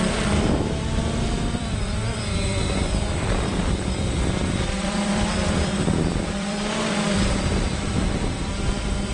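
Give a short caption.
Multirotor drone's electric motors and propellers whining loud and close, heard from the drone itself, the pitch wavering up and down with throttle as it flies fast and low.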